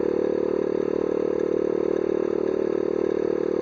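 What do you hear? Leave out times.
Honda Z50Z Monkey's small single-cylinder four-stroke engine running as the minibike is ridden.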